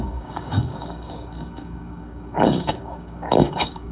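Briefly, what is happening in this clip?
Aluminum foil crinkling as it is handled and folded around a piece of meat, in several short bursts.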